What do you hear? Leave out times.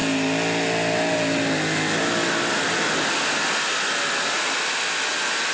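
Super modified pulling tractors' supercharged engines running loud. First comes a rough, steady engine noise.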